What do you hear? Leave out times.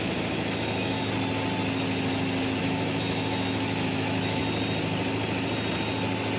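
Mahindra Yuvo 575 tractor's diesel engine running at a steady speed, driving the Bull backhoe's hydraulics as the bucket digs into the earth bank, its note swelling and easing slightly with the load.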